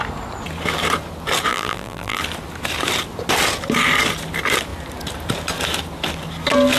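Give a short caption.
Logs being laid into a campfire: wood knocking and scraping on stones and embers, with crunching and crackling.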